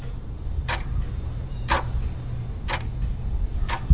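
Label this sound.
clock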